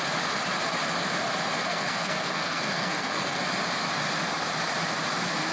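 Ornamental fountain's water jets and stepped cascades splashing, a steady rushing of falling water.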